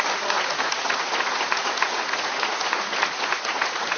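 Large crowd applauding: many hands clapping steadily.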